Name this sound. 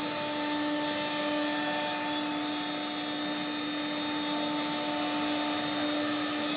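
CNC router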